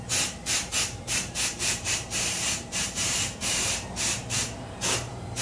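Aerosol can of PetPaint dog hair colour spraying in short hissing bursts, about three or four a second, with a couple held a little longer.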